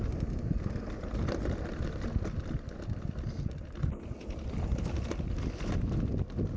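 Mountain bike riding a rough trail: wind buffeting the camera microphone, with tyre rumble and frequent rattling clicks from the bike over bumps.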